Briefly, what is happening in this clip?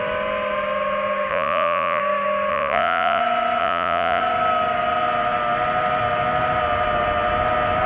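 DJI FPV drone's motors and propellers whining in flight, a steady hum of several tones that glide slowly.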